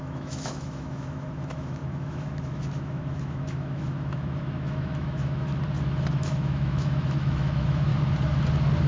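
A heavy engine's low rumble with a thin steady whine above it, growing steadily louder, with a few faint ticks.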